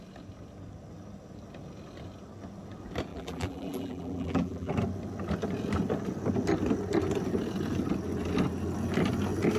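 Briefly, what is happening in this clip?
Miniature ride-on train running on its track: the wheels click over the rail joints and the cars rattle over a low steady hum.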